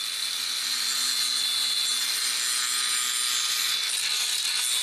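Angle grinder running at a steady high whine while its disc grinds paint off a steel frame tube down to bare metal, readying it for welding, with a couple of light clicks about four seconds in.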